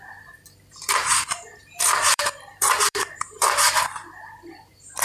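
Knife chopping a pile of black wood-ear mushrooms on a cutting board: about six short cutting strokes, the first about a second in.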